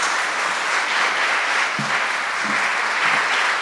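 Audience applauding, a steady burst of clapping.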